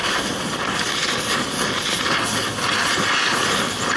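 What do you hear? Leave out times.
Oxy-acetylene torch flame hissing on a leaf spring bushing's steel center pin, with irregular crackling as the rubber bushing inside heats and burns.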